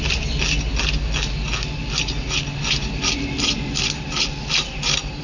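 A large rohu's scales being scraped off against the edge of a boti blade: a quick run of short, sharp rasping scrapes, about three to four strokes a second.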